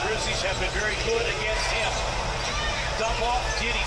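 A basketball being dribbled on a hardwood court, heard through the game broadcast over steady arena crowd noise, with a voice talking over it.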